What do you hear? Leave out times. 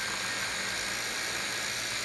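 Motor and propeller of a small remote-controlled aircraft, heard from its onboard camera.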